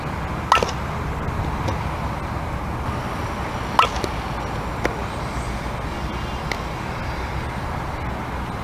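A bat hitting a softball for infield ground-ball practice: two sharp, ringing hits about three seconds apart, over a steady low outdoor background.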